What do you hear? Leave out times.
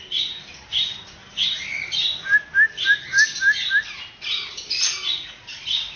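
Small parrots chirping and squawking over and over in quick short calls.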